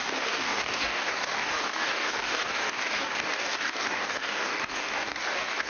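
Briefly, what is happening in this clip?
Theatre audience applauding: dense, steady clapping.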